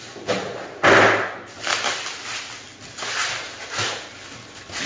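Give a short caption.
Cardboard shipping box being opened by hand: a string of short rips, scrapes and knocks as packing tape is slit and the cardboard is torn away.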